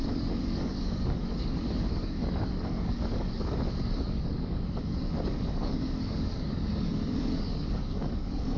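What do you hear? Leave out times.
Trail motorbike engine running under way along a rough track.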